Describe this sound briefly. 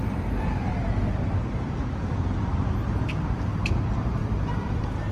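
City street traffic.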